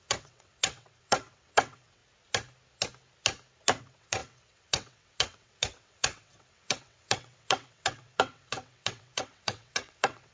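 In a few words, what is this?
machete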